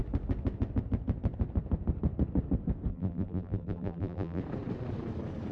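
Agusta Bell AB-212 helicopter's two-bladed main rotor chopping in a rapid, even rhythm that fades away as it recedes.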